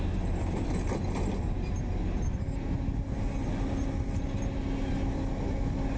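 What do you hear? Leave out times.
Heavy diesel truck engine running under load while a loaded low-bed trailer rumbles and rattles over rough dirt.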